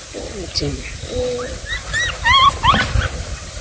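Newborn puppy whimpering while held to its mother's teat to nurse: a quick run of short, high-pitched, rising whines about two to three seconds in.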